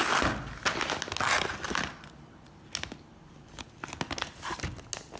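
Whole roasted coffee beans poured from a foil-lined paper coffee bag onto a ceramic saucer: the bag crinkles at first, then a quick run of beans clicking onto the plate, thinning to scattered clicks.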